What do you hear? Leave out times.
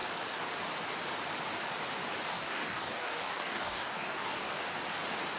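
Waterfall cascading down a rock face onto stones: a steady rush of falling water.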